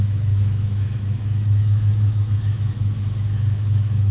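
A steady low machine hum.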